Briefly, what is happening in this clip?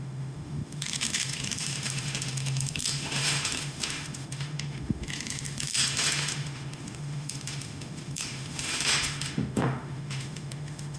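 A blade shaving through grid-scored bars of soap, the small cubes breaking off with a crisp crunching and crackling that comes in several separate stretches, with sharp clicks. A faint steady hum runs underneath.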